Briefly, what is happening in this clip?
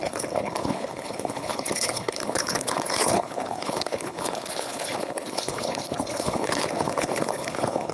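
Underwater crackling and clicking heard through a camera's waterproof housing on the floor of a crab trap, with scattered sharp knocks.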